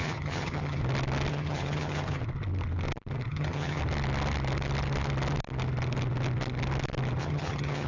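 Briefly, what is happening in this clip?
Model airplane engine running, heard through a camera mounted on the plane, very loud and overloading the microphone, its pitch shifting up and down with the throttle.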